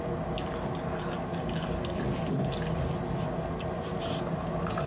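Wet mouth sounds of someone eating beef bone marrow, biting and sucking at a braised bone chunk: small sticky clicks and squishes over a steady low hum.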